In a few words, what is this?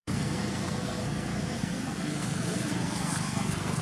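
ambient noise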